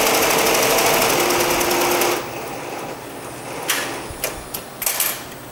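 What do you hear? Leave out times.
Multi-head Barudan commercial embroidery machine stitching out a crosshair. After a few short beeps it starts up and runs steadily at speed, a fast needle clatter over a constant hum.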